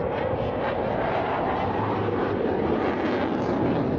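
Single-engine JF-17 Thunder fighter jet flying past, its turbofan giving a steady, loud noise that swells slightly toward the end, with crowd voices underneath.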